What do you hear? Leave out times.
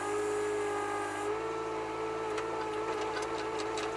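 Schaeff mini excavator's diesel engine running with its hydraulic pump whining.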